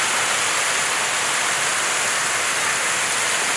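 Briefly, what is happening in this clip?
A steady rushing outdoor noise.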